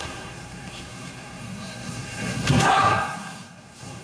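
A loud thump on the stage floor with a short vocal shout at the same moment, about three-quarters of the way in, as a performer throws the dice in a stage crap game.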